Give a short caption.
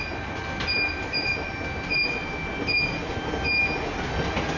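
Treadmill console beeping as its speed buttons are pressed to make the belt go faster: about seven short, high, single-pitched beeps at uneven intervals, over the steady running of the treadmill belt and motor.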